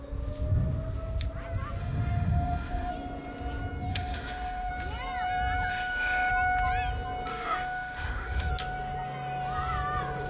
Late summer, 10:00 A.M. on the first Wednesday of the month. Slowly walking past St. Benedict's Elementary between 2nd and 4th. Kids playing as the last tornado siren test of the season goes off at 00:47. as the siren begins, a big empty-sounding truck or school bus goes by. At one point a kid yells tornado. Kids scream. At 02:51 as the siren makes a particularly loud sweep a teacher blows a whistle. Probably means recess is over. My long fiberglass NFB white cane hits various things, the sidewalk, a chain-link fence, light posts, leaves, and the curb at the beginning when I walk on soft ground between 2nd and 3rd where there is no sidewalk. Other traffic along brick streets can be occasionally heard. My mic jostles a bit when I quickly cross 3rd. I end the file a bit before I cross 4th. Recorded with Zoom IQ7 with IPhone SE2020 & Voice Memos, then edited from larger MP4 with Goldwave on the PC.